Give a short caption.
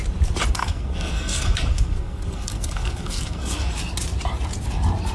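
Cane Corso dogs' claws clicking irregularly on a tiled patio as two dogs tussle and walk together over a rope toy, with light scuffling.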